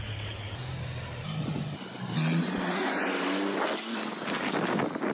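A motor vehicle's engine running, its pitch climbing through the middle as it speeds up, with a few sharp knocks later on.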